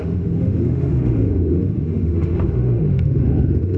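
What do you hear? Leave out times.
Demolition derby car's engine revving up and down under hard driving, heard from on board the car. Several sharp bangs and clatter from the battered car break through the engine noise.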